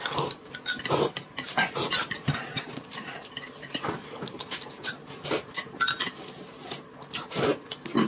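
Eating at a table: chopsticks clicking and tapping against a plate of noodles in scattered short knocks, with a louder slurp of noodles about seven and a half seconds in.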